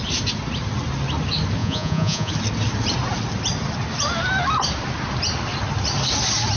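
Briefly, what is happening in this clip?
Backyard chickens clucking in the background, with many short high chirps and a few sharp clicks and rustles.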